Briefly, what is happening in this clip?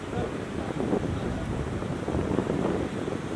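Outdoor street ambience: wind buffeting the handheld camera's microphone over traffic and indistinct voices.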